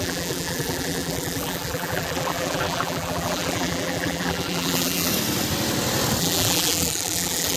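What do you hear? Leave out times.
Motorcycle engine running steadily while riding at road speed, mixed with wind rushing over a helmet-mounted microphone.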